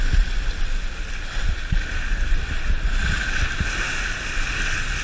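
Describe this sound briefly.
Wind buffeting the microphone over the rush of seas along the hull of a schooner under sail.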